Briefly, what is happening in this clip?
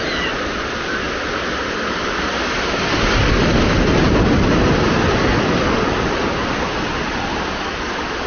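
Small waves breaking on a sandy shore and washing up the beach.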